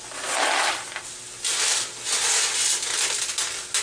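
M&M's candies being stirred by gloved hands in a stainless steel pot: the hard-shelled candies rattle and rustle against each other and the pot in irregular bursts, the loudest about half a second in.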